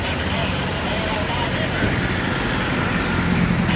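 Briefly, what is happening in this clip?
A slow convoy of old military jeeps and a Land Rover driving past at low speed, their engine noise swelling and fading as each vehicle goes by. Voices of onlookers along the road are heard under it.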